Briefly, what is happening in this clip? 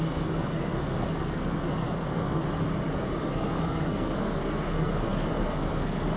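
Large passenger ferry underway at sea: a steady low hum from its engines under a constant rush of wind and sea noise.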